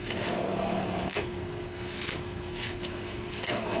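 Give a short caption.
Dry tulip poplar inner-bark fibres being pulled apart and rubbed between the hands, a soft rustling broken by scattered sharp crackles as the fibres tear. A faint steady hum runs underneath.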